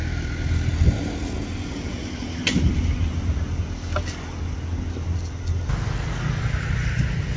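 A steady low motor rumble, with a sharp click about two and a half seconds in and another about a second and a half later.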